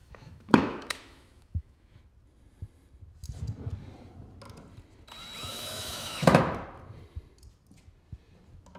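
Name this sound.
cordless drill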